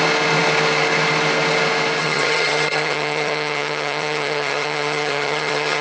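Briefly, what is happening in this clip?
Warco Super Major milling machine running with a steady motor whine.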